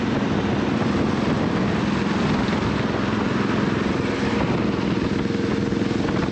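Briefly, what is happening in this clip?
Benelli TRK 502X parallel-twin motorcycle engine running steadily while riding, with a constant rush of wind and road noise over it.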